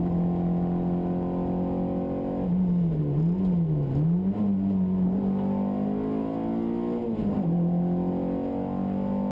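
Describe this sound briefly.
Peugeot 205 Rallye Group A's four-cylinder engine heard from inside the cabin, running hard at high revs. The pitch holds steady for long stretches and several times drops sharply and climbs straight back as revs fall and rise through the turns.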